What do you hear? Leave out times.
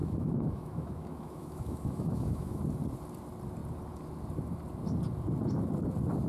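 Wind buffeting the microphone outdoors.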